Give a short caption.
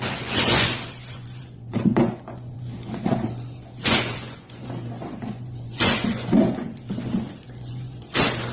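Plastic shopping bag rustling and crinkling as it is picked up and handled, in irregular bursts with a few sharper crackles.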